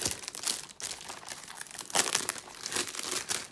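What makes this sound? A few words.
plastic packaging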